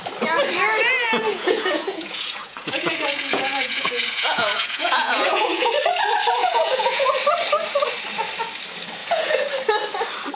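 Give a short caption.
Indistinct voices talking excitedly over a steady watery hiss and splashing: carbon dioxide from a foaming reaction flask bubbling through a hose into a bin of water.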